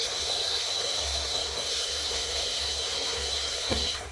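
Bathroom basin tap running steadily into the sink, shut off about three and a half seconds in.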